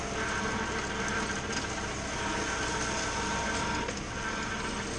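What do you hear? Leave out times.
Valtra A93 tractor's diesel engine running under load, driving a front-mounted Agrimaster flail mower that is cutting grass. A steady, loud mechanical drone whose pitch shifts a few times as the load changes.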